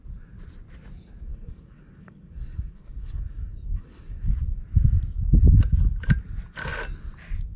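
Low, uneven rumbling of wind and handling on the microphone, strongest in the second half, with a few sharp clicks about five and a half to six and a half seconds in as a hand handles the chainsaw's bar and chain.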